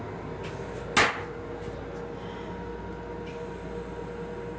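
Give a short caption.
Toilet seat being lowered onto the toilet of an M7 railcar.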